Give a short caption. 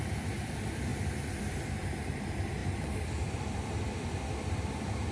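Steady low rumble of a ship's engine and machinery, running evenly without change.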